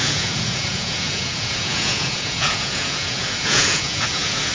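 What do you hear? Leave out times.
Steady hiss of steam escaping from a wrecked car, broken by irregular faint crackles.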